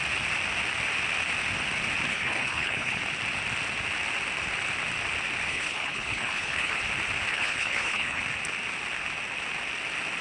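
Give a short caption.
Steady rain falling on wet pavement, a continuous hiss.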